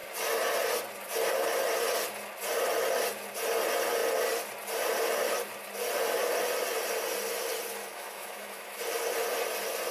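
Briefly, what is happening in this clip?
Mini lathe turning a cast iron cylinder cover, the tool scraping as it cuts the boss.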